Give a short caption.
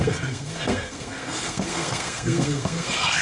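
A caver's breathing and short grunts while crawling through a tight cave passage.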